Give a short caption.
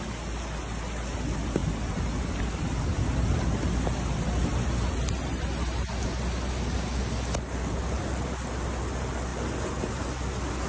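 Steady rush and splash of floodwater churning around a car as it drives through a flooded road.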